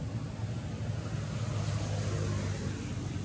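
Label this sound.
background noise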